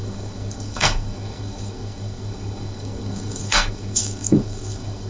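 Metal bench scraper cutting through dough and tapping on a bamboo cutting board: a few faint, sharp taps, the loudest about three seconds in, over a low steady hum.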